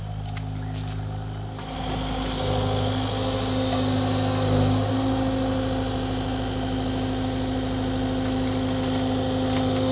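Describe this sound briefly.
Diesel excavator engine running steadily.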